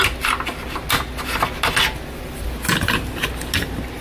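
Irregular light clicks and taps of hard plastic: a small black computer cooling fan handled and test-fitted against the Macintosh Performa 475's plastic case.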